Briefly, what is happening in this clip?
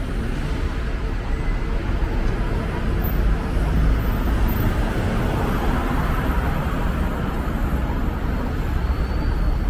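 City street ambience.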